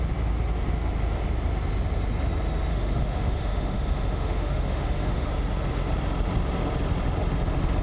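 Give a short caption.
Honda X-ADV 750's parallel-twin engine and transmission running steadily at road speed, picked up close by a microphone in the front fork tunnel, with wind and road noise. This is the transmission sound the owner is reporting to the Honda dealer.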